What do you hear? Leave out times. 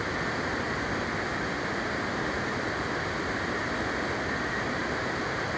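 River water rushing over a rock ledge in white-water rapids: a steady rushing noise that holds even throughout.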